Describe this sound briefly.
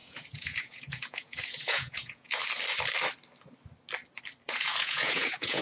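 An Upper Deck Series 2 hockey card pack being torn open by hand, its wrapper crinkling and tearing in three noisy bursts.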